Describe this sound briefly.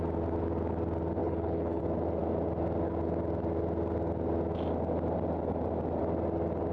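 Cessna 172's piston engine and propeller in steady cruise, heard from inside the cabin as a constant droning hum that holds one pitch throughout.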